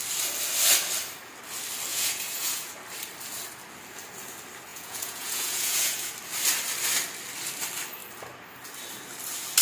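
Clear plastic packing bags rustling and crinkling in irregular bursts as they are pulled open and off an item, with one sharp, loudest crackle near the end.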